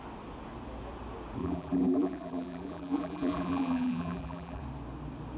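A car engine accelerating hard past the roadside: the revs climb sharply about one and a half seconds in and climb again a moment later, then the pitch falls away as the car passes, over a steady low traffic hum.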